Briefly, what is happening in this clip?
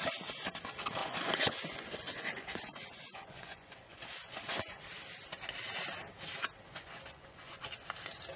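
Origami paper being folded and creased by hand: irregular rustling and crinkling of the sheet, with a few sharp crease snaps.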